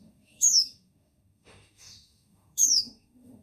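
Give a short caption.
White-eye (pleci buxtoni) calling: short, high chirps that drop in pitch.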